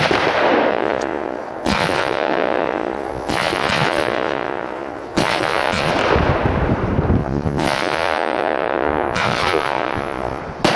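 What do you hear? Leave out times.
Consumer fireworks battery, the 24-shot 'Apocalypse' cake, firing shot after shot.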